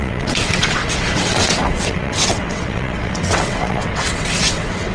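Paper rustling and crinkling as a printed photo sheet is pressed flat by hand and lifted off the watercolor paper beneath. It comes as a series of short scratchy rustles, the loudest about one and a half seconds in.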